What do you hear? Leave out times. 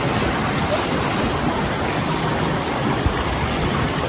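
Steady rush and splash of water from an outdoor pool's water jet pouring into the pool.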